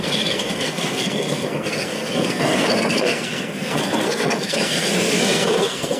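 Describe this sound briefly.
Two R/C monster trucks racing across dirt: motors and gears whining as they speed up, with repeated knocks and thumps as they hit ramps, land and bounce over the obstacles.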